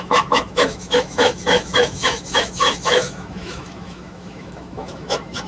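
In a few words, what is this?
pencil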